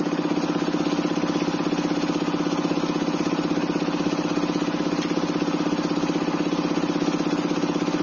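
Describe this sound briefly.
Single-cylinder 'dompeng' diesel engine running steadily, driving a homemade table-mounted circular saw.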